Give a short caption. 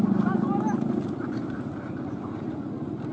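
Low droning hum of Balinese kite hummers (guangan, the taut bow strung across the top of a large kite), held at a steady pitch.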